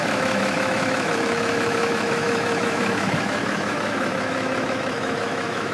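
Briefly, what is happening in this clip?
Case IH MXU135 tractor running under load while pulling a New Holland disc mower-conditioner cutting hay: a steady engine and machinery drone.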